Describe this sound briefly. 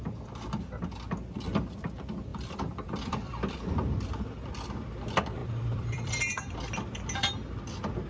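Hand ratchet wrench clicking in repeated short strokes as a bolt on a Porsche Boxster 986 front suspension arm is worked loose or tightened.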